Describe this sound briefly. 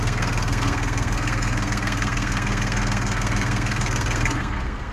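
2007 Jinma tractor's diesel engine running steadily as the tractor is driven.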